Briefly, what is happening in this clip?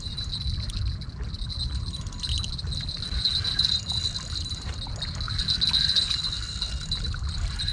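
Spinning reel being cranked against a fish on a hard-bent rod: a high metallic whir that swells and fades, with scattered light clicks, over low wind rumble on the microphone.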